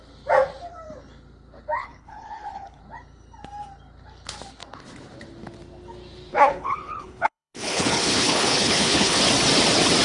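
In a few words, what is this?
dog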